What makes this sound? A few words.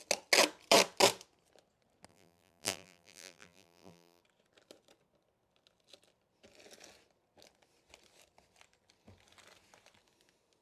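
tape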